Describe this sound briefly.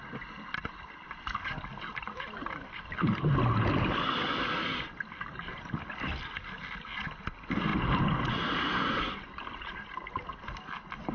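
A scuba diver breathing underwater through a regulator.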